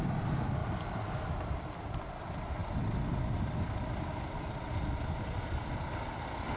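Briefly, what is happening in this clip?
Heavy truck diesel engines running as a Volvo FH12 tractor-trailer drives past and manoeuvres, the engine note slowly rising and falling.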